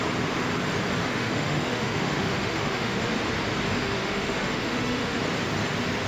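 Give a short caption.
Wood-chip biomass burner and thermal oil boiler plant running.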